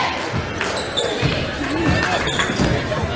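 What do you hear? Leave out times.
Basketball being dribbled and bouncing on a hardwood gym floor during live play, with shouting voices of players, coaches and spectators echoing in the gymnasium.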